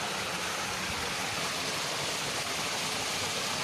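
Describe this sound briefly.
Shallow stream water running steadily over rocks, a constant rushing noise.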